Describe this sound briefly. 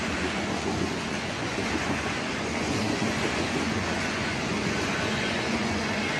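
Freight train of loaded tank cars rolling past close by: a loud, steady rumble and clatter of steel wheels on the rails.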